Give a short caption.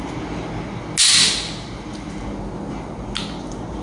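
Victorinox SwissChamp Swiss Army knife tools being folded shut.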